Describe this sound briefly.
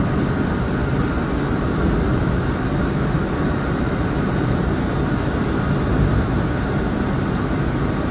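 Steady low rumble with a hiss of noise and no distinct events.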